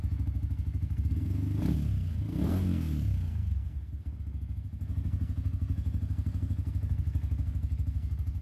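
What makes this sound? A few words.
motorcycle exhaust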